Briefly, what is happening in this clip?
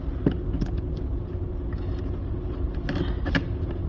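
Sharp clicks and snaps of a screwdriver working at the plastic inner door-handle trim on a Toyota RAV4 door panel, about seven in all.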